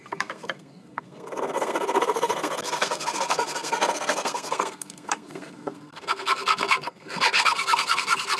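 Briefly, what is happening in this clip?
Hand saws cutting through a wooden block.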